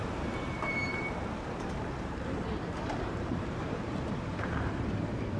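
Steady outdoor rumble of road traffic and vehicles at a kerb, with a brief high squeak about half a second in.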